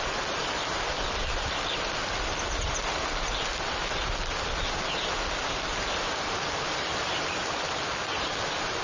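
Steady hiss of rain falling, with faint high bird chirps here and there and a few low rumbles in the first half.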